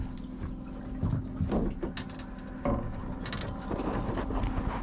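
A few sharp knocks and thumps of handling in a boat, over the steady hum of the boat's motor.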